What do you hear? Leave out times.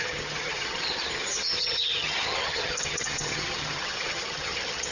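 Small birds chirping and trilling in several short bouts over a steady outdoor background hiss.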